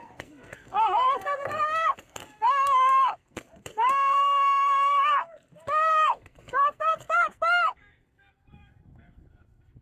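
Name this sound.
paintball gun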